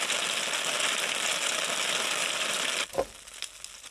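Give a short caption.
Gyoza frying in a pan.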